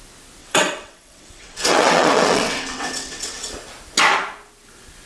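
Metal rotisserie parts being handled: a sharp clank at the start, a click about half a second in, a longer scraping rattle around one and a half to two and a half seconds in, and another clank about a second before the end.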